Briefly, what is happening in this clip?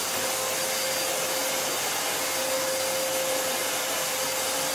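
Vacuum cleaner running steadily: a loud rushing air noise with a steady whine.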